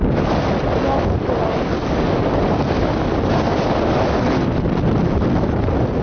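Wind rushing over the microphone of a camera carried in paragliding flight: a loud, steady buffeting rush of noise.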